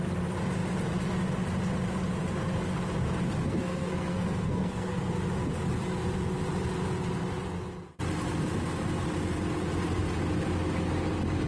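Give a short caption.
Kubota DC-93 combine harvester's diesel engine and threshing machinery running steadily under load while harvesting rice.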